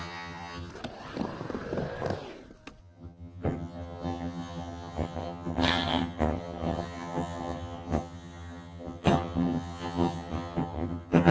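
Skateboard wheels rolling up and down a vert ramp, with sharp knocks of the board on the ramp. The loudest knocks come about three and a half seconds in, about nine and a half seconds in and near the end.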